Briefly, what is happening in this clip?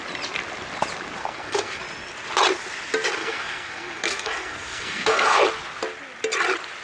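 Metal perforated spatula scraping and clattering against an iron kadai as chicken pieces are stirred and tossed in the frying pan, in irregular strokes.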